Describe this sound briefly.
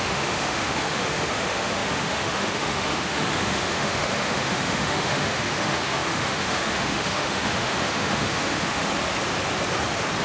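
Mossy Cave waterfall pouring over a sandstone ledge and splashing into a shallow pool: a steady, unbroken rush of water.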